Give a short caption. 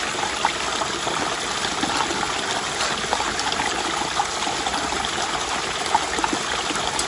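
Shallow stream running steadily over stones, with occasional small splashes as a gold-prospecting sluice is handled in the water and its mat is rinsed out into a gold pan.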